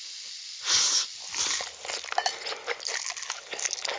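Close-miked mukbang eating sounds: two loud slurps of noodles about a second and one and a half seconds in, then a dense run of chewing and smacking clicks.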